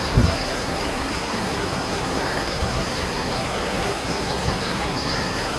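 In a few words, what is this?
bird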